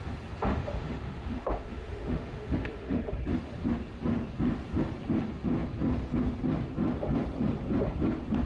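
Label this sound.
steam locomotive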